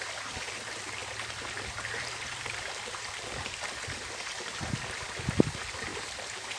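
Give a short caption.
Shallow rocky mountain stream flowing steadily over a small riffle.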